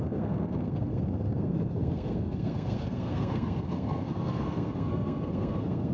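Motorcycle running along a road, its engine and the wind rushing over the microphone blending into one loud, steady roar. A faint high tone holds for a couple of seconds midway.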